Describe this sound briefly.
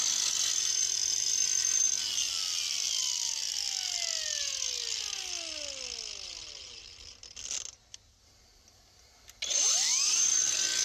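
Cordless angle grinder with a diamond disc grinding down cement benching in a manhole, running at a high steady whine.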